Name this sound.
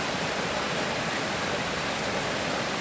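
waterfall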